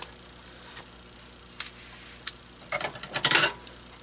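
Light plastic clicks and scrapes from handling a Sony VAIO laptop's battery and its lock and release latches, with a short run of rattling clicks about three seconds in.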